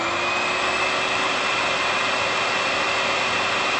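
Vacuum cleaner motor running at full speed: a loud, steady rushing sound with a high whine, coming up to speed in the first half second.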